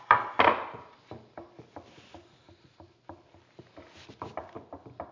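A wooden board is set down on a wooden workbench with two loud knocks. It is then rocked corner to corner, clacking lightly against the benchtop as it pivots on a high spot, a sign the face is not yet flat. The clacks come faster in the second half.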